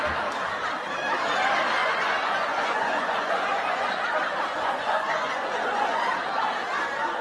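Laugh track: a crowd of people laughing together, dense and steady.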